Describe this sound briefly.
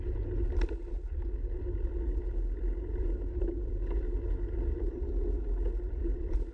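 Wind rumble and riding noise on a handlebar-mounted action camera as a bicycle rolls along a path, steady throughout, with scattered sharp clicks and rattles from the bike.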